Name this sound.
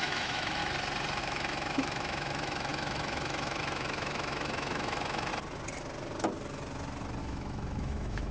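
diesel engine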